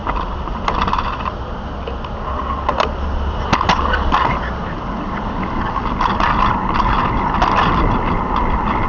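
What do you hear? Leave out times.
Bicycle riding over city pavement and road: a steady rumble of tyres and moving air, with frequent clicks and rattling knocks as the bike jolts over the surface.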